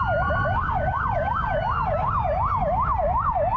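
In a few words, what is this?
siren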